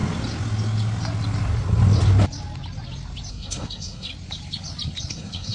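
A low, steady machine hum that cuts off abruptly about two seconds in, followed by birds chirping.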